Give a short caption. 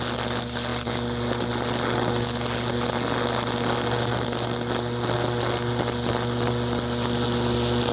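High-voltage electric arc burning into a pumpkin's skin from the tip of a metal probe: a loud, steady buzzing hiss over a low hum.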